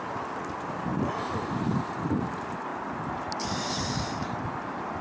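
Wind blowing across the camera microphone: a steady rushing with a few brief louder gusts.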